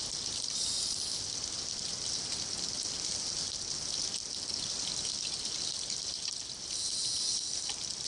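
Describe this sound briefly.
Underwater sound.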